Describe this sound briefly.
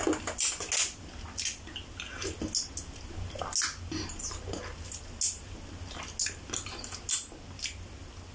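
A person biting and chewing a lemon wedge: faint, short mouth smacks and sucking clicks at irregular intervals.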